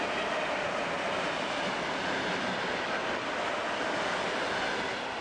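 Electric multiple-unit commuter train passing along a station platform: a steady noise of wheels on the rails and passing cars, easing slightly near the end as the last cars go by.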